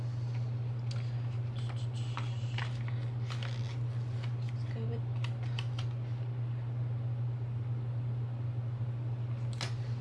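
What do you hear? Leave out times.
A steady low hum under scattered light taps and paper rustles as planner stickers are handled and pressed onto the pages of a spiral planner.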